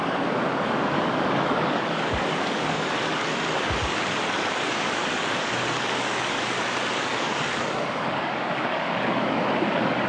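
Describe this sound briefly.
Steady rushing of a mountain stream's waterfalls.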